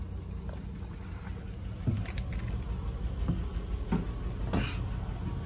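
International Red Diamond 501 inline-six engine of a 1949 Crown Supercoach school bus idling with a steady low hum. A few short knocks and thumps are heard inside the bus, the loudest about two seconds in and near the end.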